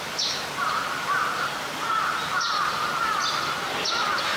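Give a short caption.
Wild birds calling: runs of quick, repeated calls.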